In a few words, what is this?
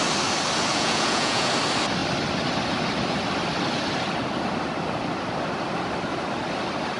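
waterfall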